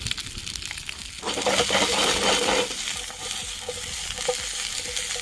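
Corn rounds frying in oil in a frying pan, sizzling with small crackles as they are turned. About a second in, the sizzling swells louder for about a second and a half, then settles back to a steady sizzle.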